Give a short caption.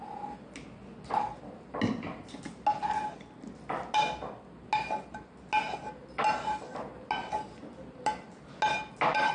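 Tomatoes, garlic and dried red chillies frying in oil in a non-stick pan, with a spatula stirring and scraping through them over a steady sizzle.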